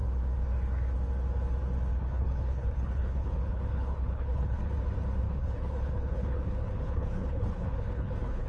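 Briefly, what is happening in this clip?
Volvo VNL semi truck driving on the highway, heard from inside the cab: a steady low engine drone with road noise and a faint steady whine.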